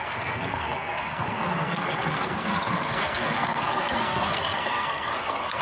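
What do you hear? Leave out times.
Bachmann OO-gauge model Class 47 locomotive and coaches running along the track: a steady whir of the motor and wheels with small clicks.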